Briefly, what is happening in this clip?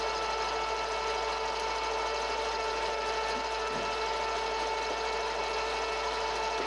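Vertical milling machine running with a small end mill cutting a narrow slot in a metal part held in the vise: a steady machine whine with several fixed tones.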